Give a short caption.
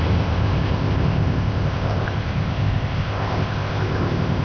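A motorbike riding at speed: its engine running under a steady, loud rush of wind noise on the microphone.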